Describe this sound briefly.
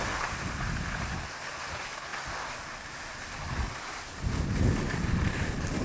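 Wind buffeting the microphone over the hiss and scrape of skis running across the snow.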